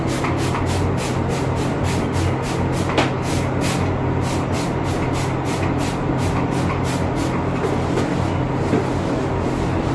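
Trigger spray bottle squirting a vinegar-and-water solution onto a glass shower panel: quick repeated hissing squirts, about three a second, over a steady low hum.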